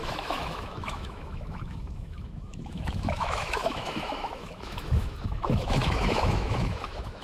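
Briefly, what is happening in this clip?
Water splashing in irregular bursts beside a small boat as a large wels catfish moves at the surface and is gripped by hand.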